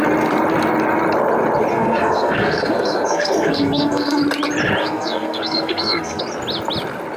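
Electric mountain bike's rear hub motor whining at a steady pitch over rolling tyre and trail noise, the whine dropping out and returning midway. Birds chirp in quick short calls from about two and a half seconds in, and the riding noise fades toward the end.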